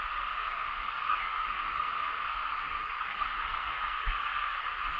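Small stream's water running steadily, an even rushing hiss.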